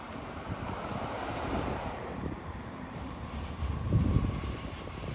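Wind buffeting the microphone over steady street-traffic noise, with a low rumble swelling briefly about four seconds in.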